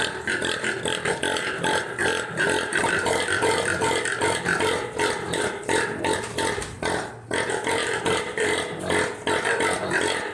Sound effects > Animals
Swine - Pig; Various Pig Grunts, Close Perspective, Take 2
An LG Stylus 2022 was used to record these pigs.
livestock, boar, swine, oink, grunt, barnyard, snort, pig, barn, farm